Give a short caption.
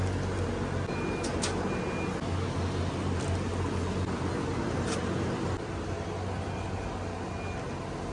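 Supermarket ambience: a steady low hum and rumble of store noise, with a few sharp clicks and knocks from handling the cart and packages. Faint short high beeps come a few times.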